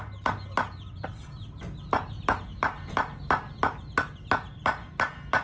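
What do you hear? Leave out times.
Kitchen knife mincing grilled fish flesh on a wooden chopping board.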